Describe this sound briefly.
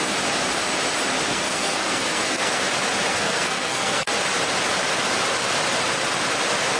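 Steady rushing noise of a shipboard fish-processing line: running and spraying water with conveyor machinery.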